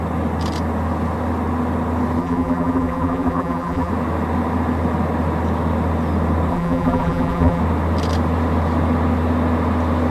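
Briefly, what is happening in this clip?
Diesel train engine droning steadily with a low hum, slowly growing louder as it approaches, with a few faint ticks.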